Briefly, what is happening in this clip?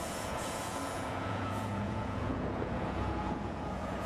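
A loaded coal train passes behind a Class 66 diesel locomotive.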